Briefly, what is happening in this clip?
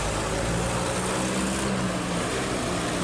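Heavy diesel vehicle engines running steadily, with a continuous rumble and traffic noise.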